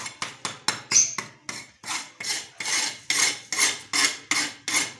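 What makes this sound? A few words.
wall scraper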